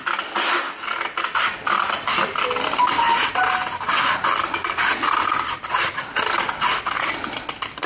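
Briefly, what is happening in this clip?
Scissors cutting through a paper plate to remove its inner circle.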